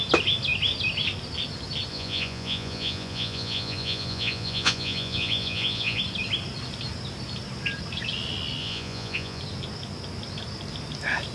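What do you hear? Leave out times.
Insects calling: a steady high drone throughout.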